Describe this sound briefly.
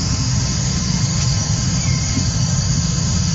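Outdoor ambience: a steady high drone of insects over a constant low rumble.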